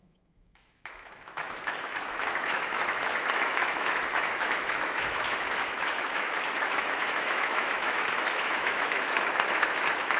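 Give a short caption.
A small audience applauding.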